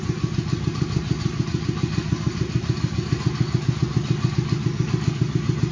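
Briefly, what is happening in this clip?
A small engine idling steadily, with an even, rapid chugging.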